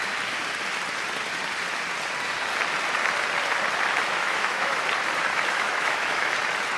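Crowd applauding steadily, growing a little louder about halfway through, with a few faint whistles.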